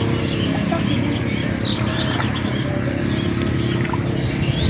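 A small bird chirping over and over, short high falling calls about two to three a second, over a steady low hum.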